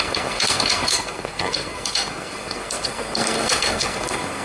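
Small bolts and metal parts clicking and clattering against the vacuum's housing as they are fitted by hand: irregular clusters of sharp clicks, with a denser run about three and a half seconds in.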